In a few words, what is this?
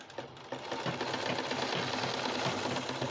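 sewing machine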